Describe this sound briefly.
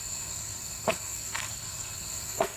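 Hatchet blows on a fallen log's bark: a few single knocks.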